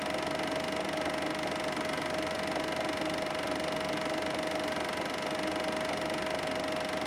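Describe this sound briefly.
Film projector running: a steady mechanical whir with a constant high hum, unchanging throughout.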